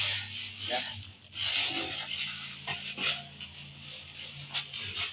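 Clear plastic bag crinkling and rustling as it is handled around a coiled long whip, in two longer bursts with smaller crackles between, over a steady low hum.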